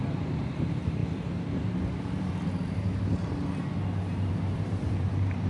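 Steady low rumble of road traffic with engines humming, with no single event standing out.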